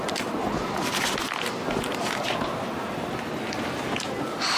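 Crumpled paper slips crinkling and a leather wallet being handled, with scattered soft clicks and ticks, busiest about a second in. A short, louder rush of noise comes about four seconds in.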